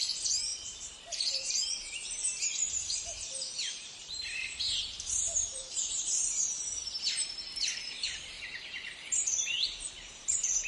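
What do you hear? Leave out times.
Birds chirping and singing: a steady outdoor chorus of many short, high calls overlapping one another.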